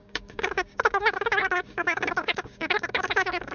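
Hard plastic housing of a piezoelectric dosimeter charger squeaking in runs of rapid, wavering squeals as it is gripped and worked by hand.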